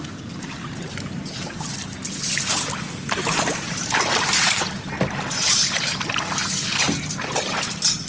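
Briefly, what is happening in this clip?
Shallow floodwater splashing and trickling in irregular bursts, stirred while push-net fishing gear is handled in the water.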